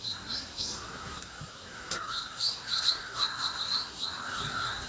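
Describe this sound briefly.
Many birds calling at once: a dense chatter of overlapping short calls, with higher, thinner calls repeating over it throughout, and irregular low rumbles underneath.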